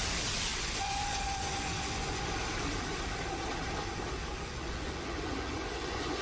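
Train passing at speed close by: a loud, steady rush and rumble of wheels and carriages that slowly eases off. A faint held high tone sounds about half a second in.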